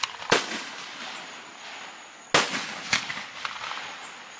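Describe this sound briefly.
Aerial fireworks shells bursting.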